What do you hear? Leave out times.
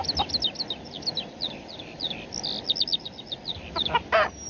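Songbirds chirping and trilling with many short, rapid high notes.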